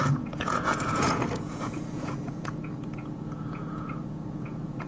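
Fingers handling close to the camera's microphone: a loud crackling rustle at the start that dies away within about a second and a half, then a few faint ticks over a low steady hum.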